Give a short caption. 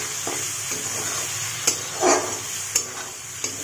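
Metal spatula stirring and scraping spiced onion-tomato masala around a metal kadhai on high flame, the paste sizzling steadily in the oil that has separated from it. Irregular scrapes of the spatula against the pan.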